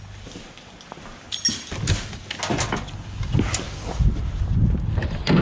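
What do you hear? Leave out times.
Keys jangling and a key clicking in the lock of a sectional garage door.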